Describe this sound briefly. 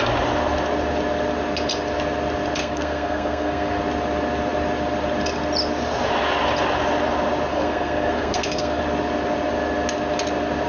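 Metal clinks and knocks of a chuck key and chuck jaws as a thread tap is clamped in a lathe's four-jaw chuck, over a steady machine hum.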